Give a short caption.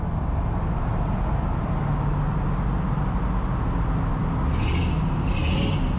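Steady engine and road rumble inside the cab of a 1993 Ford Lightning pickup cruising on the highway, its 5.8-litre V8 running smoothly on a freshly replaced starter.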